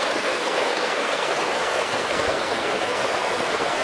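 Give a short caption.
Muddy flash-flood debris flow rushing across a road: a steady, loud rush of moving water and mud.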